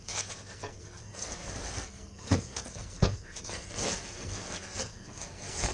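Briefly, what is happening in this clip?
Steel folding cot being moved and stood on end: irregular knocks and clanks from its metal frame, with plastic wrapping crinkling.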